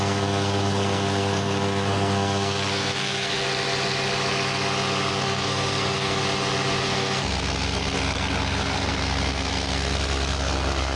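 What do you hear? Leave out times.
Parajet Maverick paramotor's two-stroke engine and propeller running steadily in flight, heard from the pilot's seat.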